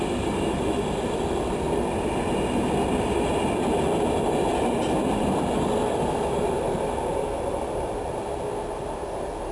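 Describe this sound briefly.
East Coast passenger train's coaches running past close alongside the platform.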